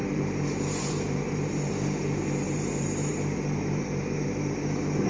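Steady electrical hum with faint hiss, and one sharp metallic clink near the end, a steel cup knocking against the steel pot or the counter.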